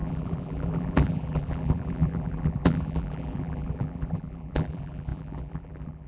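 Aerial fireworks going off: three sharp bangs, a second or two apart, over a continuous low rumble and crackle. The sound fades away over the last couple of seconds.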